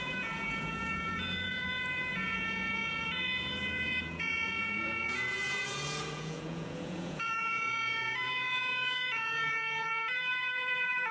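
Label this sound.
siren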